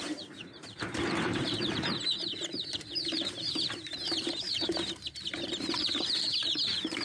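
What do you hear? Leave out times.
A flock of newly hatched country-chicken chicks peeping.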